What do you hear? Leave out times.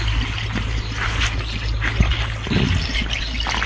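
Rainwater trickling and dripping after heavy rain, as a steady even wash of sound, with scattered footsteps on the wet grassy track and a low rumble on the microphone.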